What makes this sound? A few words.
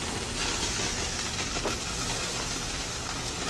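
sizzling grill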